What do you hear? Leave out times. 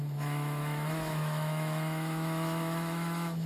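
Renault Clio RS rally car's four-cylinder engine heard from inside the cabin, pulling hard under throttle with its pitch climbing steadily.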